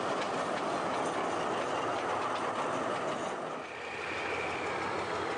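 State Railway of Thailand diesel locomotive passing on the tracks, a steady noise of the train rolling by for about four seconds. It then gives way to a quieter background with a faint steady high tone.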